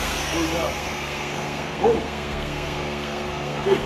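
Steady low mechanical hum, with a couple of short murmured vocal sounds over it.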